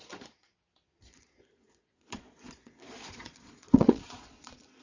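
Plastic bags crinkling and rustling as CGC comic slabs are handled and drawn out of a cardboard box, with a single hard knock about four seconds in.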